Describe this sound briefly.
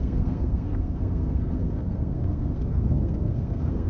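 A car driving at a steady speed: a continuous low rumble of engine and road noise.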